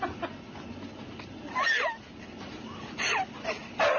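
A husky giving three short yips and barks in the second half, about a second apart, the last the loudest.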